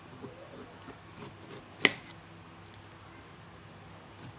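Kitchen knife cutting the rind off a pineapple on a wooden chopping board: a run of small crunching cuts and light clicks, with one sharp click about two seconds in.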